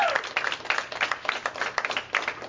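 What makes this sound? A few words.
clapping group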